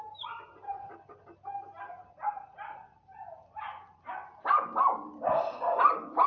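Shelter dogs barking in a kennel: a run of short, pitched barks, fainter at first and growing louder and faster about four and a half seconds in, at around three a second.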